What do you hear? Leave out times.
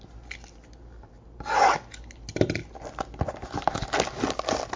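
Trading-card pack wrappers being torn open and crinkled, with cards rubbing and tapping as they are handled, in irregular flurries of short rips and rustles.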